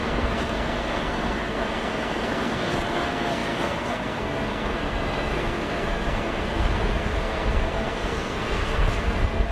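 Diesel engines of heavy crawler machines, an excavator and a bulldozer, running steadily under load. A deeper rumble surges a few times near the end.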